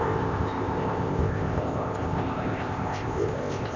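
Hoofbeats of a horse trotting on soft sand arena footing, over a steady outdoor background noise. Faint long held tones sound in the background throughout.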